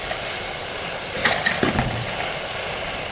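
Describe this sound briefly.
Oxy-fuel cutting torch burning with a steady hiss against a steel shaft.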